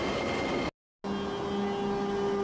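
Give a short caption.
Electric train heard from inside the carriage.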